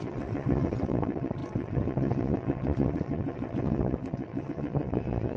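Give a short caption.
Small boat engine running steadily, a rapid, even chugging rumble.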